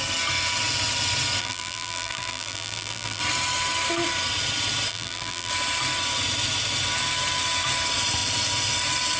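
LEGO Technic motor driving a plastic gear train in a Great Ball Contraption module, running with a steady whir and a thin, even whine.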